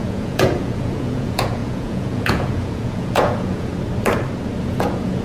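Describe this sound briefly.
Fingertips poking into a mound of homemade clear-glue slime, each poke giving a sharp sticky pop.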